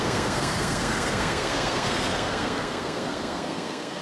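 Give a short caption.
Ocean surf breaking and washing through the shallows, swelling and fading in slow surges, with wind rumbling on the microphone during the louder surges.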